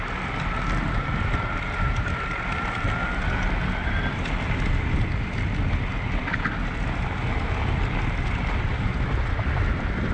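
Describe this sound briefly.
Wind buffeting the microphone of a camera on an e-bike riding over packed snow.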